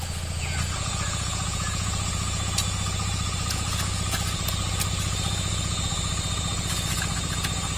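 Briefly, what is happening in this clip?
A steady low drone with a hiss above it, with scattered sharp clicks and knocks from wire being twisted with pliers around bamboo poles and from handling the bamboo frame.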